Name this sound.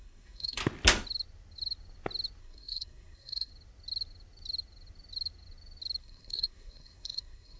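cricket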